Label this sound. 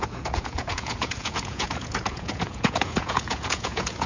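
horse hooves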